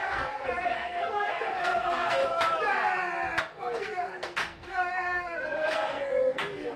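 A small group of men cheering and chanting together over one another in celebration of a goal, with sharp hand claps scattered through.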